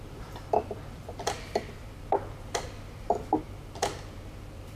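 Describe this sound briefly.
Wooden chess pieces clacking down on a wooden board and presses of an analog chess clock's buttons during fast play: a dozen or so sharp, irregular clacks.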